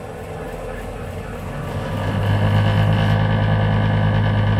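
Tennis ball machine's motor starting about two seconds in and then running with a steady hum.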